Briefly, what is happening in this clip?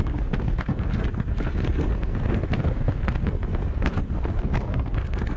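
Wind buffeting the microphone while riding a Kymco Xciting 250i scooter: a heavy, unbroken rumble with constant crackling gusts, and the scooter's running and road noise beneath it.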